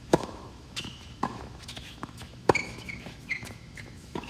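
Tennis balls being struck by racquets and bouncing on a hard court during a doubles rally: a second serve hit about a third of a second in, then sharp pops every second or so as the ball goes back and forth, the loudest about two-thirds of the way through.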